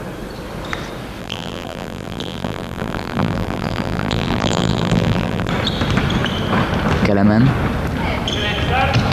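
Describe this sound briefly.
Futsal ball being kicked and bouncing on a wooden sports-hall floor in a series of sharp knocks, with short high squeaks and players' voices ringing in the large hall.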